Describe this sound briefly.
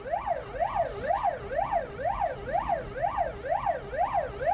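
Ambulance siren sounding in a fast yelp.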